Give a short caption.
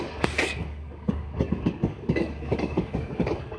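Indian Railways parcel train of NMG wagons rolling past at close range: wheels clattering rapidly over rail joints over a steady rumble.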